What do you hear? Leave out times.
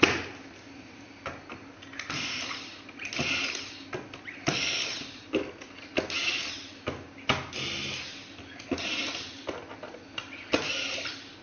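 Clicks and knocks as the plastic case of an LED projector is pressed together and turned over.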